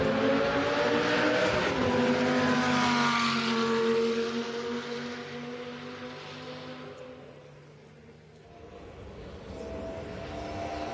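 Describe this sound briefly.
High-performance sports car engines passing at speed on a racetrack.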